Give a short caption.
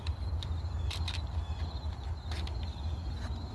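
A few sharp clicks and light knocks from a small carburetor and its plastic air-filter housing being handled and fitted together.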